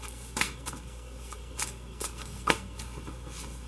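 Tarot cards being handled and laid onto a spread on a wooden table: about a dozen light, irregular card clicks and slaps, the loudest a little before two and a half seconds in.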